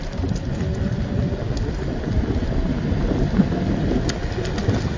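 Steady rushing noise of wind buffeting the microphone, mixed with the road and running noise of a moving scooter.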